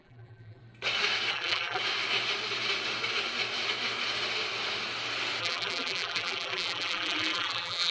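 Baby Bullet blender motor starting about half a second in and running steadily, blending a whole avocado with a quarter cup of water into puree.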